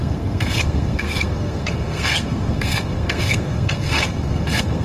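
Hand scythe slicing through tall grass: a quick series of about a dozen short swishes, two or three a second.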